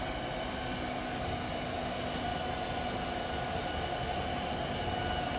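Electric stand mixer running steadily, a constant motor whine, as it beats flour into cookie dough.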